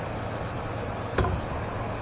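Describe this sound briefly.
Scattered light taps and clicks from working boiled linseed oil into charred boards with a hand-held tub and applicator.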